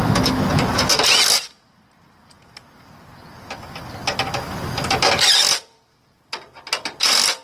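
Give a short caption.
Cordless impact driver with a long nut-setter bit tightening sheet-metal screws into a furnace heat exchanger. It makes two longer runs, each building up and ending in rapid hammering as the screw seats.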